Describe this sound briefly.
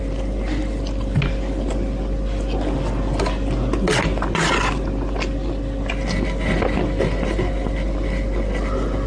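Metal spoon scraping and clinking against a steel plate as rice is scooped up, in scattered clusters of sharp clicks.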